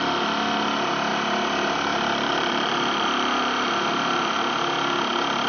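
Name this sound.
air pump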